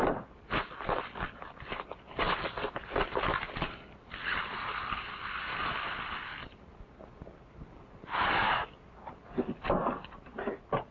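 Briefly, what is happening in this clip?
Cartons and canisters knocked and set down on a kitchen counter in a string of short clicks and knocks.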